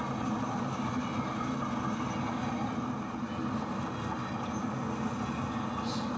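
HO scale model coal train running past, with a steady low diesel-locomotive drone over the rolling of the cars. A brief high hiss comes twice near the end.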